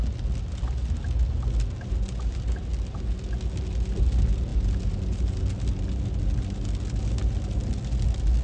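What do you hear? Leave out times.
Heavy rain on the car and the wet road, heard inside a moving car's cabin over a steady low rumble of tyres and engine.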